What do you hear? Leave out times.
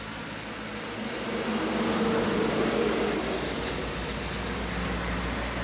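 Gas cutting torch hissing and roaring as it burns through a chrome steel motorcycle muffler, swelling and fading as the flame is worked along the cut. It opens with a sharp pop.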